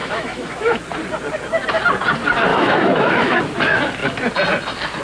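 Studio audience laughing and chuckling in scattered, uneven waves, swelling about halfway through.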